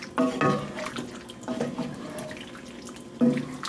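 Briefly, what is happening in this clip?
Penne and meatballs being stirred through a thick creamy sauce in a pan.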